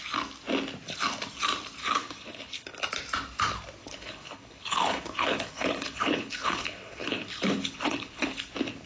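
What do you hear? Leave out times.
Clear ice cubes being bitten and chewed: rapid, sharp crunching and cracking.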